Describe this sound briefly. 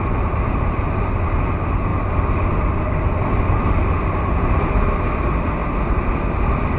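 Honda NC750X DCT motorcycle's parallel-twin engine running at a steady cruise of about 67 km/h, blended with steady wind and road noise.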